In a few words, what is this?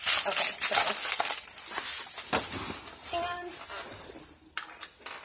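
paper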